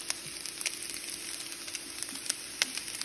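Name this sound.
frying food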